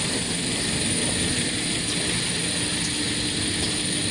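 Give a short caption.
Toilet paper converting machinery running steadily.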